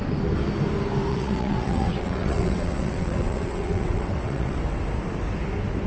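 Steady low rumble of city background noise, with no sudden sounds standing out.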